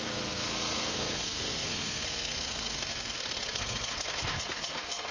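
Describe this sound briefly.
Diesel generator engine running steadily.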